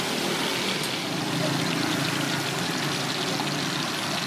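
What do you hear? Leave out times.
Quail pieces deep-frying in butter and oil in a metal wok: a steady, dense sizzle and bubbling.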